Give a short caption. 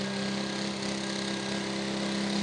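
Turbocharged pro stock diesel pickup engine running under full load while pulling a weight-transfer sled.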